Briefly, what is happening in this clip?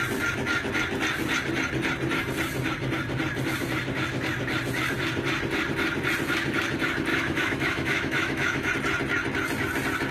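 Dobosen CNC channel-letter bending machine running, its motors feeding and bending metal strip with a steady, rapidly pulsing whine.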